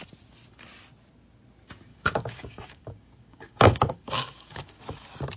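Cardboard box and its packed contents being handled: an irregular series of knocks, bumps and rustles, the loudest about three and a half seconds in.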